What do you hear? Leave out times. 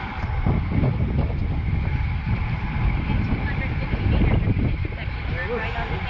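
Wind buffeting a moving bicycle-mounted camera's microphone while riding on a road, a continuous rumble with rushing noise.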